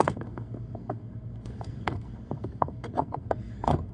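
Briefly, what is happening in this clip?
Irregular sharp clicks and light scraping of a thin metal pick working in the plastic handle recess of a Ford F-150 interior door panel, over a steady low hum.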